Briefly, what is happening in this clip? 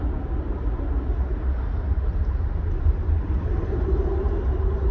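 Airbus A320's jet engines as the airliner climbs away after takeoff.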